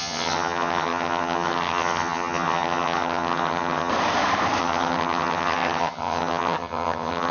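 Race-escort motorcycles and cars passing on the road, a steady rush of engine and tyre noise that drops away abruptly twice near the end.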